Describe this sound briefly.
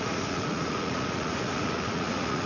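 Loud, steady din of continuous casting plant machinery in a steel mill: an even rushing noise with a steady whine riding on it, unbroken throughout.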